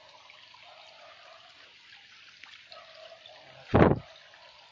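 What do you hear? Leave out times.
Shallow muddy forest stream trickling.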